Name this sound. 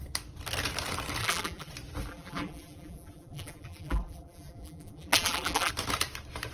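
shuffling cards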